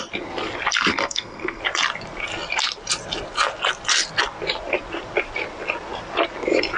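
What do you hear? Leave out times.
Close-miked eating of fried, battered food coated in chili oil.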